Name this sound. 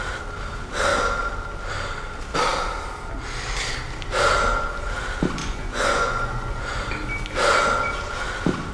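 breathing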